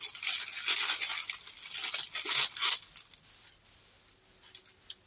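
Clear plastic packaging rustling and crinkling as it is torn open and a folded piece of fabric is pulled out. The rustling stops about three seconds in, leaving only a few faint small handling clicks.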